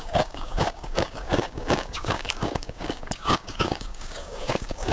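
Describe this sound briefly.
Buckwheat ice crunching.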